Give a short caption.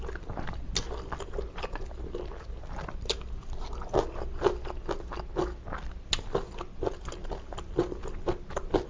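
Close-miked eating sounds: wet slurping and chewing of flat glass noodles and rice cakes in thick jjajang sauce, and biting and chewing napa cabbage kimchi, with many small mouth clicks.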